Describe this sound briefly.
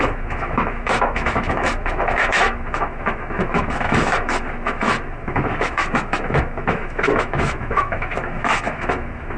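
A 260 latex modelling balloon being handled and bent into shape, the latex rubbing and squeaking against itself and the hands in many short, irregular squeaks and scrapes.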